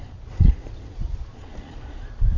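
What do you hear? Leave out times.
Handling noise from a handheld camera being swung about.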